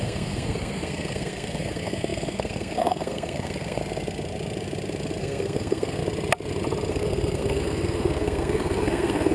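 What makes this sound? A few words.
engine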